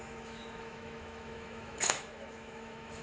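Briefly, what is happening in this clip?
Steady low electrical hum from a TIG welding machine.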